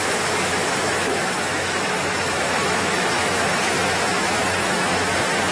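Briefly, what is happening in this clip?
Kubota DC-105X combine harvester running steadily under load while its corn header cuts and feeds dry corn stalks. A steady low engine hum sits under a loud, dense mechanical rush that does not let up.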